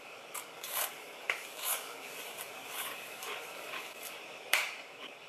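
Handling noise close to the microphone: rubbing and rustling with scattered light clicks, and one sharper click a little before the end, as hands adjust the camera.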